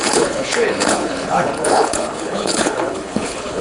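Utility knife slitting the packing tape on a cardboard box: a string of short scrapes and sharp clicks at irregular intervals.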